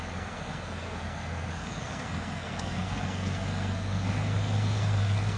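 Low, steady engine drone of a pickup truck wading through a fast-flowing flooded river, growing louder about halfway through, over a steady hiss of rushing water.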